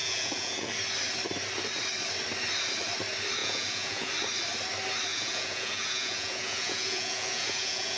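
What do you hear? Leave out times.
Electric hand mixer running steadily, its twin beaters whipping cream in a stainless steel bowl, a steady motor hum with a wavering high whine.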